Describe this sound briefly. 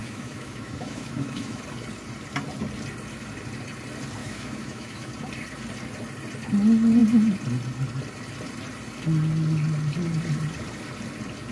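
Kitchen faucet running steadily into a sink, the water splashing through a fine mesh strainer as cantaloupe seeds are rinsed free of pulp, with a few sharp clicks.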